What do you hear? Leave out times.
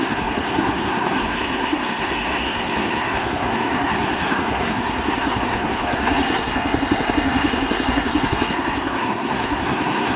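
Stationary single-cylinder diesel engine running steadily under load, driving a large circular saw blade that rips teak slabs into planks.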